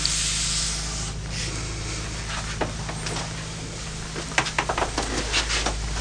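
A steady low hum, with scattered light clicks and knocks about halfway through.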